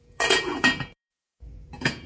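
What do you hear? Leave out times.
Julienned carrots sizzling in oil in a stainless steel pan as a spatula stirs them.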